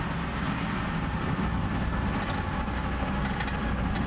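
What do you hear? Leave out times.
Twin radial engines of a North American B-25 Mitchell bomber running with a steady, loud rumble, heard from inside the glazed nose as the aircraft rolls along the runway.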